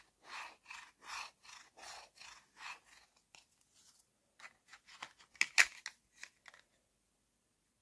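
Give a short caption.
Hard plastic toy food pieces being handled.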